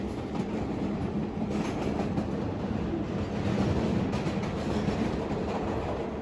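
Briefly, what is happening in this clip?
R160B Siemens subway car running.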